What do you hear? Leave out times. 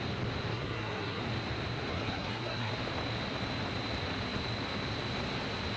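Solar Mars 100 industrial gas turbine, about 10 MW, running steadily: a loud, even noise with a steady high whine over it.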